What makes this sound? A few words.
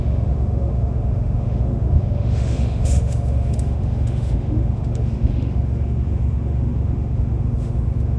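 cat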